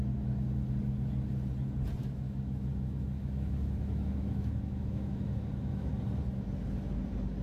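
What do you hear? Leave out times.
Diesel engine of a MAN Lion's City G articulated bus running under way, a steady deep drone whose pitch shifts up and down several times, with a few falling whines early on.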